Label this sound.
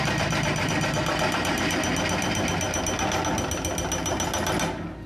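hydraulic drill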